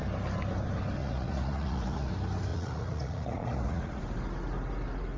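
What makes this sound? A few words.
boat motor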